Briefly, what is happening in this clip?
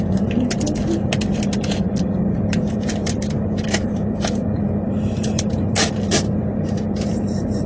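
Steady low hum of a car cabin with the vehicle running.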